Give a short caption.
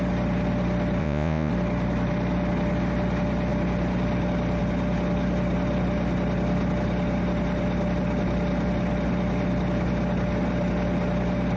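Atlas Copco XRVS 976 diesel portable air compressor running at a steady speed. It is a loud, even drone with a steady hum that does not change.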